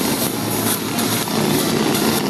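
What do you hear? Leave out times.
Firework fountains on the ground spraying sparks: a loud, dense, steady hiss with scattered faint pops.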